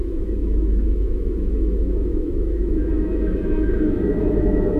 kautenbach, railroad crossing
At the gates of a railroad crossing close to the station. The warning signal as the gates close and a train passing by slowly.
At the end a kind of mysterious sound evolution by the long electric wires.
Kautenbach, Bahnübergang
An den Bahnschranken nahe des Bahnhofs. Das Warnsignal beim Schließen der Schranken und ein Zug, der langsam vorbeifährt. Am Ende ein mysteriöses Geräusch bei den langen elektrischen Drähten.
Kautenbach, passage à niveau
Sur un passage à niveau avec barrières proche de la gare. Le signal d’alerte indique que les barrières se ferment et un train passe à faible vitesse. À la fin, une sorte de bruit mystérieux qui se propage sur les long fils électriques.
Project - Klangraum Our - topographic field recordings, sound objects and social ambiences
Kautenbach, Luxembourg, 9 August 2011